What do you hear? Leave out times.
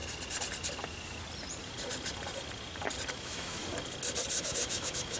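Marker pen scratching on the wiring at a generator's starter solenoid, in several short bursts of quick strokes as the wires are marked before removal.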